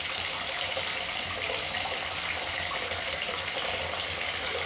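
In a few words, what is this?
bathtub filling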